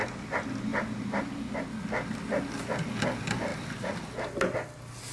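Toy model train engine running along the track toward the station: a steady rhythm of chuffs, about three a second, over a low motor hum, with one sharp click about four seconds in.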